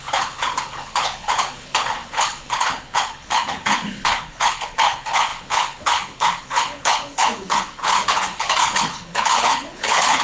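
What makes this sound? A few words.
clip-clop percussion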